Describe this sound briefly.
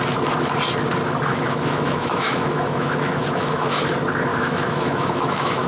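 Serrated knife sawing through rolled cinnamon-roll dough and down onto a plastic cutting board: faint, repeated rasping strokes as each slice is cut.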